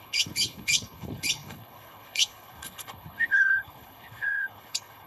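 Lovebirds giving short, sharp, high-pitched chirps at irregular intervals, about eight in all. A little past halfway come two short whistled notes about a second apart, each rising quickly and then held briefly.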